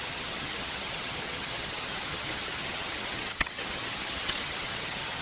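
Steady hiss from an open recording microphone, with one sharp click about three and a half seconds in and a softer brief rustle about a second later.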